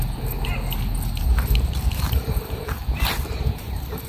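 Wind rumbling on the microphone, with scattered faint clicks and a louder knock about three seconds in.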